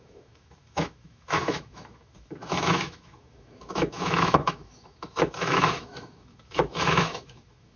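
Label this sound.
knife chopping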